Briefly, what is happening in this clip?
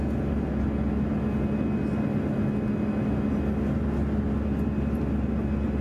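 Airbus A319 cabin noise during the climb: the jet engines and airflow make a steady, loud drone, a constant hum over a low rumble, heard from inside the cabin beside the wing.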